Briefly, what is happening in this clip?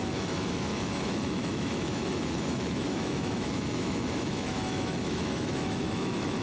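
Motor and propeller of an RC model airplane running steadily in flight, recorded from its nose-mounted camera, with a dense rushing of wind over the camera.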